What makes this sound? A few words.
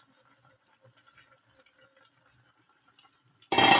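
wok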